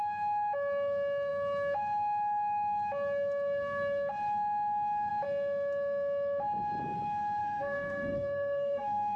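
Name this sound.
crossing siren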